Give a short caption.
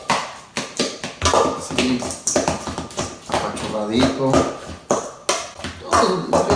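A metal utensil clicking and scraping against a stainless steel bowl in many quick, irregular taps while mashing and mixing avocado into guacamole. A man's voice can be heard over it in several stretches.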